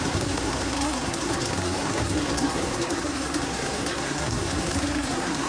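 Copper cable granulator running steadily: a constant hum with a dense hiss over it.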